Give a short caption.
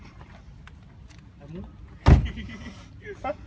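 Car door sounds: a few sharp clicks and knocks from door handles and latches.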